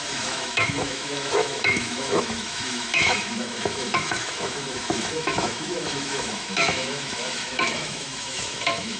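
A utensil stirring food in a frying wok over a steady sizzle, with sharp, irregular knocks and scrapes against the pan every second or so.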